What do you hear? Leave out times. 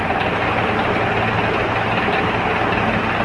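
A steady mechanical hum, even and unchanging, like a small motor running.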